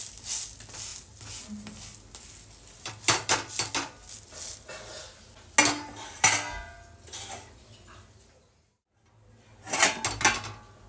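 Metal spatula scraping and tapping on a flat metal tawa, and a steel lid clinking and ringing as it is set over a moong dal pancake and lifted off again. The knocks come in clusters, with a brief gap about eight and a half seconds in.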